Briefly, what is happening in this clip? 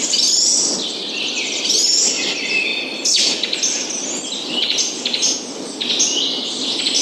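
Forest songbirds chirping and singing: many short, high calls and trills from several birds overlapping, over a faint steady background hiss.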